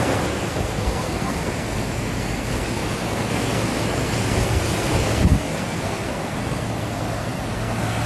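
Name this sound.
ocean surf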